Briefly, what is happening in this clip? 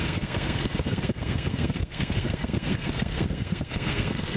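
Piper J-3 Cub's engine and propeller running steadily in flight, heard from inside the cockpit, with constant rushing air noise, on approach to landing.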